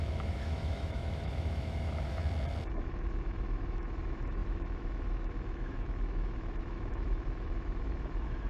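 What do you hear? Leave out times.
Steady wind rumble on a kayak-mounted camera's microphone, heavy in the lows, with no distinct events.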